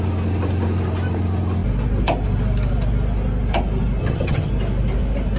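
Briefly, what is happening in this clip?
A machine motor hums steadily, with scattered light clicks.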